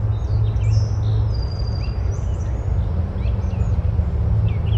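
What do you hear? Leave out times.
Rainforest ambience: many birds chirping and calling in short notes throughout, over a steady low rumble.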